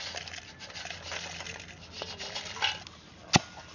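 Crisp fried prawns rattling and sliding from a steel bowl into an iron mortar, then one sharp metal clank about three and a half seconds in as the iron pestle first strikes, the start of pounding them to powder.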